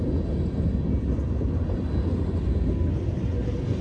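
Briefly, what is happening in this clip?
A CSX freight train's tank cars and covered hoppers rolling past at close range: a steady rumble of steel wheels on rail.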